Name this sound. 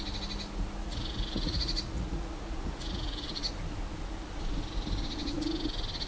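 animal call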